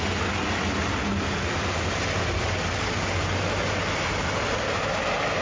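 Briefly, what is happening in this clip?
Cars on a snow-covered, icy road: engines running and revving as they struggle for grip.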